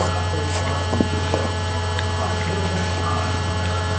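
Steady low electrical mains hum, with a few faint small ticks over it.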